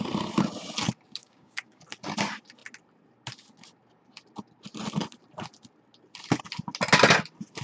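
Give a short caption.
Sealed cardboard shipping case handled and turned over on a table: irregular scraping and rubbing of cardboard.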